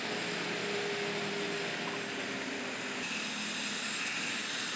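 Handheld electric heat gun running steadily, its fan blowing hot air onto a car badge to soften the adhesive behind it.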